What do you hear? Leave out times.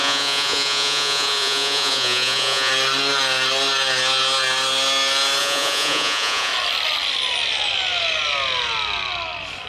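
Cordless power tool cutting the edge of a widebody fender panel: a loud, steady buzz whose pitch sags briefly under load.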